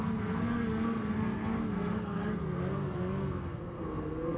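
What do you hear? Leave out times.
Ski-Doo Summit XP snowmobile's two-stroke engine running under throttle, its pitch rising and falling as the revs change.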